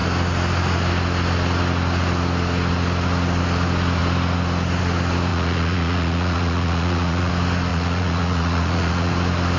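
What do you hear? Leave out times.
Single-engine propeller airplane in cruise flight: the piston engine and propeller drone steadily at a constant pitch under a continuous rush of wind noise.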